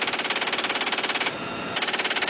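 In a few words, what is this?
machine gun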